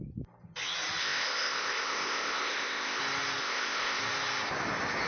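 Angle grinder with a cutting disc, starting about half a second in and running steadily with a whine. Near the end the sound changes as the disc starts cutting through steel strip.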